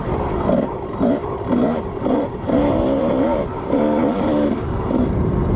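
Kawasaki KDX220's two-stroke single-cylinder engine heard on board while it is ridden on a dirt trail, its pitch rising and falling with the throttle.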